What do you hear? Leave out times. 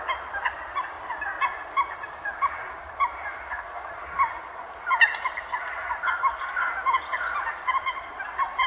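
A large flock of water birds calling all at once: a dense, continuous chatter of short, overlapping calls. A few sharper, higher notes stand out in the later part.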